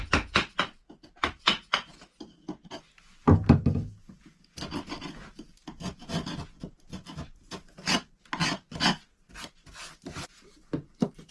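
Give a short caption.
Hand woodworking on a log post: rasping.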